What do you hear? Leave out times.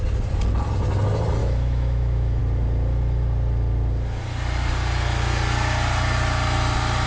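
Kohler 5E gasoline marine generator starting.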